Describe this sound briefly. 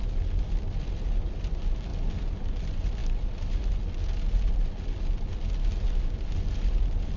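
Steady low rumble of a car cruising at about 80 km/h on a wet highway, heard from inside the cabin, with a faint hiss of tyres on wet road and rain over it.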